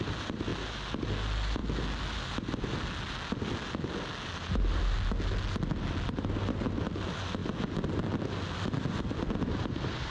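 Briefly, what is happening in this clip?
Fireworks display: a rapid, irregular string of sharp bangs and pops over a continuous crackling hiss, with deep low booms in stretches.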